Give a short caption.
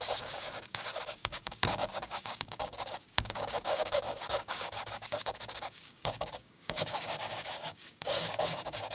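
Charcoal drawing on paper: faint, irregular scratching and rubbing strokes in quick succession, broken by many brief pauses.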